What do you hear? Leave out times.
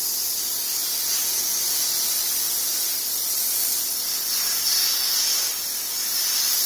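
Plasma cutter slicing through a steel truck frame: a loud, steady hiss of the cutting air and arc.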